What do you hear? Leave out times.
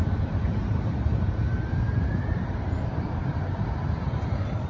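Norfolk Southern diesel freight locomotives running with a steady low rumble.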